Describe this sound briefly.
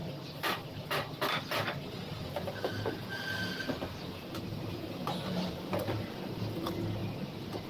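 Steel ladle clinking and knocking against an aluminium saucepan as milk and vermicelli are stirred.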